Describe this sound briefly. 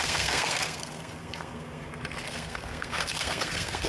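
A hooked largemouth bass splashing and thrashing at the surface among lily pads, with water sloshing against the boat as it is drawn in.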